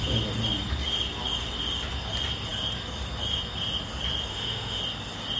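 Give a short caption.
Cricket chirping steadily: a high, fast-pulsed trill broken by brief pauses.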